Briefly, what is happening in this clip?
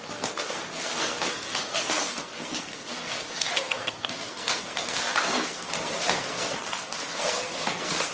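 Monkeys scuffling on a bed.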